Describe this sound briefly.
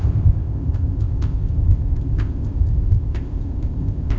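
Car cabin on the move.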